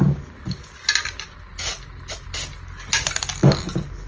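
A low thump, then several short hisses from an aerosol spray paint can, a quick run of clicks, and a louder thump near the end.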